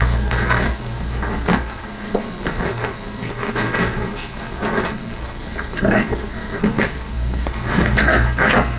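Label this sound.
puppy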